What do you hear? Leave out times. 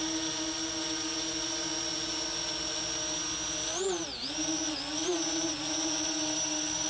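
Parrot ANAFI quadcopter drone's propellers and motors hovering with a steady high-pitched whine.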